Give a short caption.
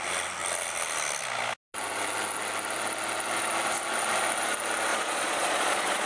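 Case IH 956 XL tractor's six-cylinder diesel engine running steadily under load while pulling a reversible plough through mud.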